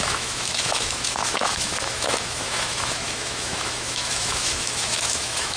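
Footsteps and rustling in dry leaf litter, with a close cluster of sharp crackles about a half to two seconds in.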